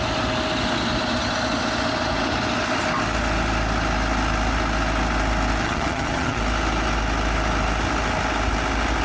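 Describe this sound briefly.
Diesel engine of an old Komatsu hydraulic excavator running steadily.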